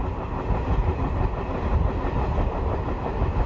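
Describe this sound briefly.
MLW diesel locomotive CP 1557, with its Alco-design engine, working under load as it hauls a passenger train. It is heard together with wheels clicking over rail joints and the rumble of the coaches.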